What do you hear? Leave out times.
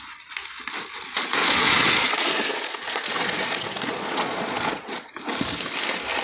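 Newspaper and tissue-paper wrapping crinkling and rustling as it is handled and pulled off potted plants, with a few sharp crackles.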